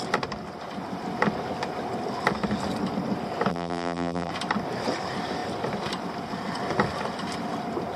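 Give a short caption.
Steady wind and sea noise around a small open boat, with a faint steady hum underneath and scattered short clicks and splashes.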